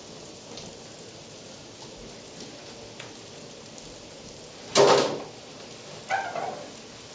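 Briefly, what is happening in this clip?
Kitchen handling noises from a baking tray of root vegetables.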